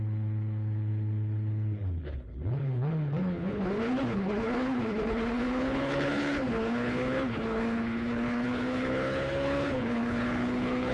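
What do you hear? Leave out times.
Race car engine heard from on board: it holds steady raised revs.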